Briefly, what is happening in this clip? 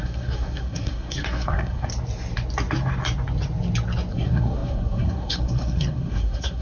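Close-miked chewing and biting of juicy watermelon: wet, irregular crunches and mouth clicks over a steady low hum.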